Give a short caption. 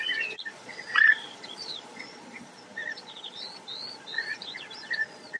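European bee-eaters calling.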